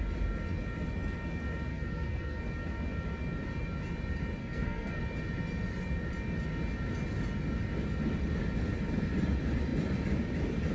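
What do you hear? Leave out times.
Freight train cars rolling steadily past: a continuous rumble of wheels on rail, with a steady high-pitched ringing tone over it.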